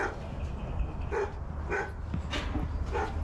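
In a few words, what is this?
dog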